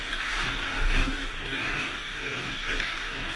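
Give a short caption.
Busy ice-rink ambience: a steady hiss of many skate blades carving and scraping the ice, with scattered sharp clacks of hockey sticks and pucks.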